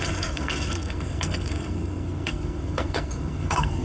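Wooden spoon stirring a thick vegetable purée in an enamel pot, with irregular light knocks and clinks against the pot's sides and a couple of sharper clinks near the end.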